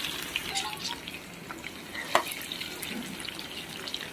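Sliced onion rings sizzling in hot oil in a pan: a steady hiss dotted with small crackles, and one sharper pop about two seconds in.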